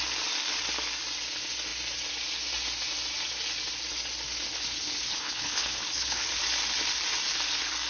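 Chicken drumsticks sizzling steadily as they pan-fry in hot oil in a stainless steel wok, with one sharp click about five and a half seconds in.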